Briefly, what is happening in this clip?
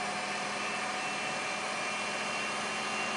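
Countertop blender motor spinning up and running at a steady speed, mixing the dry naan-dough ingredients (flour, salt, sugar, yeast, milk powder) with its dough blade.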